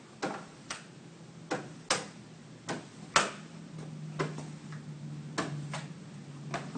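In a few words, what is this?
putty knife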